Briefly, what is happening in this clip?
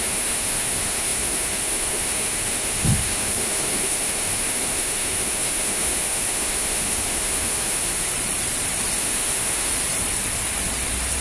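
Heavy rain pouring steadily from an intense downburst storm.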